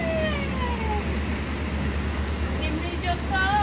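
Steady low traffic rumble with a siren wail that slides down in pitch over the first second, then a few short higher tones near the end.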